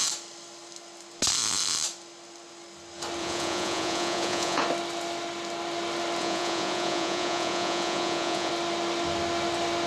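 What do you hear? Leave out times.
Welding machine humming steadily.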